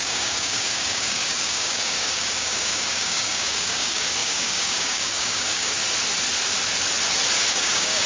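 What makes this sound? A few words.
waterfall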